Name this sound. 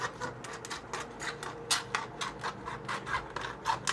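plastic bottle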